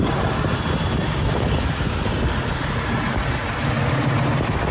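Road traffic noise with wind buffeting the microphone.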